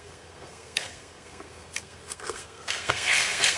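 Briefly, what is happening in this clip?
Close handling noise: rubbing and scuffing with several sharp clicks.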